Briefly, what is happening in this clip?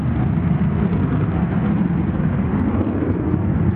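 Jet engine noise from a delta-wing jet flying away: a loud, steady rumble.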